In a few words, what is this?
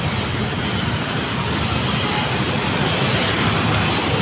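road traffic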